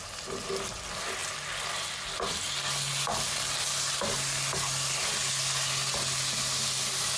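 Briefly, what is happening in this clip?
Minced beef frying in olive oil with onions and garlic in a metal pan, sizzling as it is stirred and broken up with a spoon. The spoon clicks against the pan now and then.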